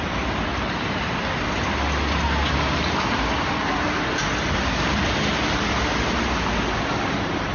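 A row of large outdoor condenser fans, for air conditioning or refrigeration, running with a steady rushing noise. A deeper low rumble swells for about a second and a half, around one and a half seconds in.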